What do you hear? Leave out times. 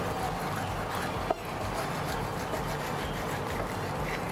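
Kitchen knife sliding along a wooden cutting board as it separates the skin from a raw fish fillet, with a few sharp clicks of the blade against the board, over a steady background hiss.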